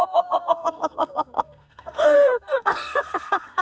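A woman's wordless voice broken into quick, even pulses, like laughing, then a short cry about two seconds in and a few more short pulses near the end.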